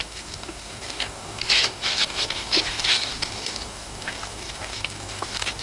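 Paintbrush bristles scrubbing and dabbing oil onto the rough hand-hewn wood of a dugout canoe, coating the drying wood. Scratchy strokes with a few sharp ticks come in two spells, about a second in and again near the end.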